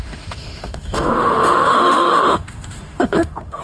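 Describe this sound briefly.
Hens pecking at a watermelon wedge, their beaks striking the flesh and rind in sharp, scattered taps.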